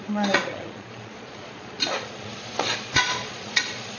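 Perforated metal ladle stirring and scraping onions, green chillies and mint frying in oil in an open aluminium pressure cooker, with several sharp scrapes against the pot over a steady sizzle. The onions are being sautéed toward golden brown.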